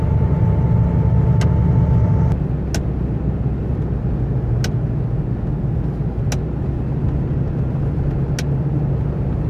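Hummer H3 driving slowly, heard from inside the cab: a steady low road and engine rumble with a sharp tick every couple of seconds. A steady high whine stops abruptly about two seconds in, where the rumble also drops a little.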